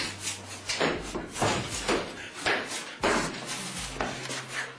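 A man swinging a long pole around like a staff weapon: a rapid series of short swishes and knocks, about two a second, over a steady low hum.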